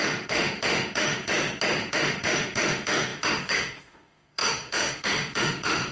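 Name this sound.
hammer and chisel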